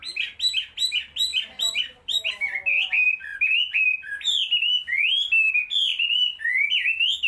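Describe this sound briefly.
Caged wambi singing vigorously in two long bouts of rapid, chattering whistled notes that swoop up and down.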